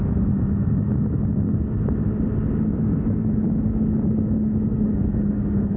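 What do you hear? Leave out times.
Motorcycle engine running at a steady speed under wind rush while riding.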